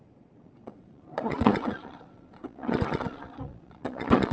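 Briggs & Stratton Quantum single-cylinder lawnmower engine cranked over by its pull-start three times, about a second and a half apart, without firing. The spark tester shows no spark, the sign of a bad ignition coil.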